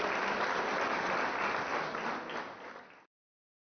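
Large crowd applauding. The applause fades over the third second and cuts off abruptly to dead silence a little after three seconds in.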